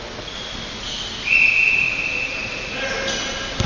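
A referee's whistle blown once, faintly: a steady high tone lasting about a second and a half, with a shorter, fainter tone just before it. A dull thump comes near the end.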